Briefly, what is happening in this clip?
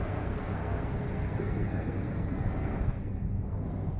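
Small sea waves washing up on a sandy shore, with wind rumbling on the microphone.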